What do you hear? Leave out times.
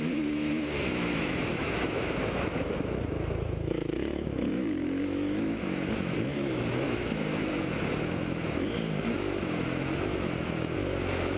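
Kawasaki KX450F's single-cylinder four-stroke engine under hard acceleration, its pitch climbing and dropping again and again as the rider works the throttle and shifts.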